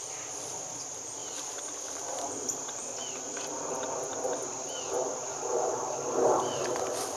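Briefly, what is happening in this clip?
Insects trilling in a steady, high-pitched, continuous drone.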